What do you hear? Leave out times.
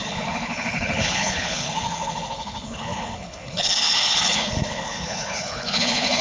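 A flock of Icelandic sheep bleating in chorus, many calls overlapping.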